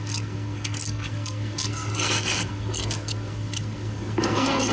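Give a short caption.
Hand handling noise from a plastic squeeze bottle trailing glaze onto a ceramic tile.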